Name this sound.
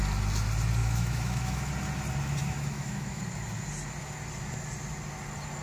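car engine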